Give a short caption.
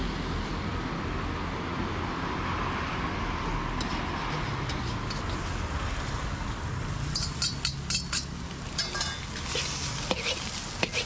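Egg fried rice sizzling in a wok while a metal ladle stirs, scrapes and clanks against the pan.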